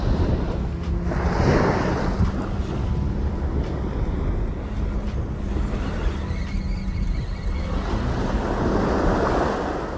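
Small ocean waves breaking and washing up a sand beach, swelling about one and a half seconds in and again for a few seconds later on, with wind buffeting the microphone.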